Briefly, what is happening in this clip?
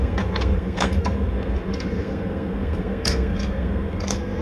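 Light, irregular clicks and taps of small metal parts handled in the fingers: a steel lever handle and a brass sleeve knocking together. A steady low hum runs underneath.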